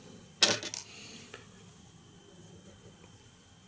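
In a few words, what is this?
tool clatter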